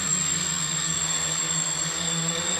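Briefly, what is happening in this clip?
Multirotor drone's brushless motors and propellers buzzing close to an onboard camera, the pitch wavering up and down as the throttle changes while the craft climbs. A steady thin high whine sits above the motor sound.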